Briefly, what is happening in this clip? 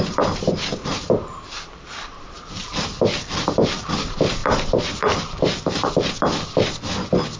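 Peppercorns being crushed under a stone roller on a stone grinding slab.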